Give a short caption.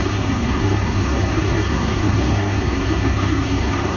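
1990s Husqvarna front-loading washing machine running mid-wash.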